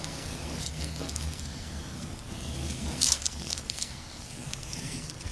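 Automotive masking tape being peeled back off freshly painted wood hull paint: a faint crackle and rustle, louder about two and a half seconds in and again near the end, over a low steady hum.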